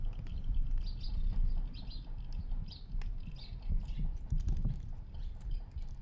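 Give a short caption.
A cat chewing and crunching on a piece of dried food close to the microphone, with irregular wet clicks and thumps. Small birds chirp several times in short high notes.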